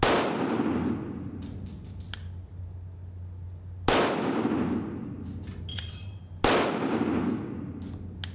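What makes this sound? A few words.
pistol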